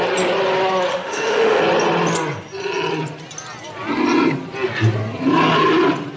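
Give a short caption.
A bear roaring and growling in repeated outbursts over the voices of a crowd.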